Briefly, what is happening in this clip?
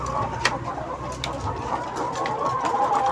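A flock of laying hens clucking and calling over one another, with scattered sharp clicks.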